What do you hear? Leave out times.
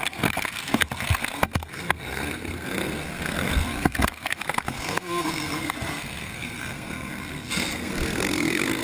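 TM Racing 144 two-stroke motocross bike's engine revving up and down as it is ridden hard round a dirt track, heard from a camera mounted on the bike, with wind noise and frequent sharp knocks.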